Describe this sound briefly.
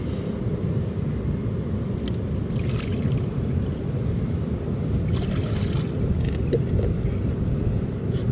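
Steady low rumble of wind buffeting the microphone over the wash of sea surf on a rocky shore, with a few faint clicks.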